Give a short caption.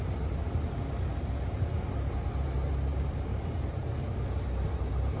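Light aircraft's engine and propeller droning steadily, heard from inside the cockpit during approach and landing.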